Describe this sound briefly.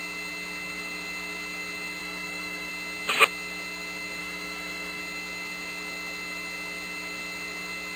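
Steady electrical hum made of several fixed tones on a quiet launch-control audio line between radio calls.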